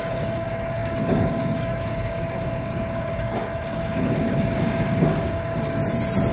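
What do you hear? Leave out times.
Automatic large-format furniture sewing machine running as it stitches a headboard panel: a steady motor whine over the machine's running.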